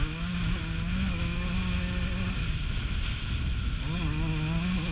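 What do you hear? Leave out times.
1989 Suzuki RM125's single-cylinder two-stroke engine, heard onboard, running hard at high revs. Its pitch falls back and climbs again several times as the throttle is shut and reopened around the track's corners and jumps. A steady rushing noise runs underneath.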